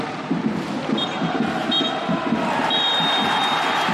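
Referee's whistle blown three times, two short blasts and then a long one near the end: the full-time whistle ending the match. Steady stadium crowd noise runs underneath.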